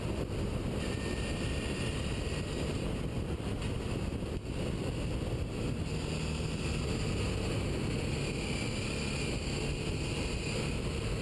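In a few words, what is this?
motorcycle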